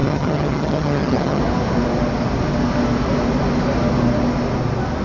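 Electric light rail train pulling slowly into a station: a steady running rumble with a low hum through it.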